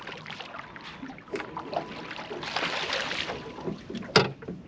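A threadfin salmon being landed in a small boat: splashing and the fish and gear knocking about, with one sharp, loud knock about four seconds in.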